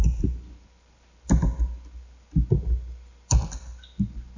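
Computer keyboard typing in several short bursts of keystrokes with pauses between, each key press a sharp click with a dull thud.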